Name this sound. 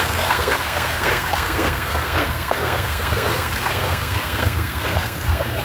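water splashing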